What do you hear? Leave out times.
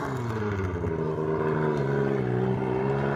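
Stunt motorcycle engine held at high revs through tricks, its pitch wavering up and down.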